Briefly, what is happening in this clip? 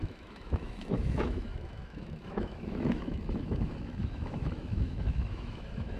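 Mountain bike rolling fast down a dirt singletrack trail: a steady low rumble of tyres on dirt.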